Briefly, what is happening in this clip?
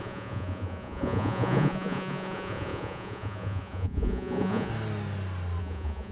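Toyota GR Yaris's 1.6-litre turbocharged three-cylinder engine blipped at standstill, each rev rising quickly and falling back to idle.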